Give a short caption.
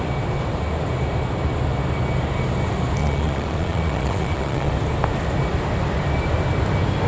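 Steady low rumble of vehicle engines and road traffic passing close by.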